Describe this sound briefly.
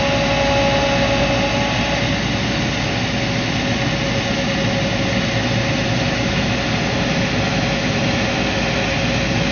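Utility bucket truck running steadily.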